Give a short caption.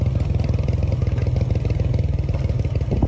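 Small motorcycle engine running steadily while riding along a dirt road, heard from the rider's seat.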